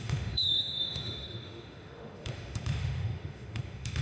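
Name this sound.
whistle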